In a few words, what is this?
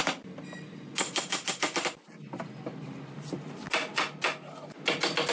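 power tool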